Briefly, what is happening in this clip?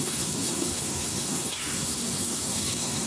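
Chopped onions and tomatoes sizzling on a large hot iron griddle (tawa), a steady hiss, with a few sharp clicks of a metal spatula.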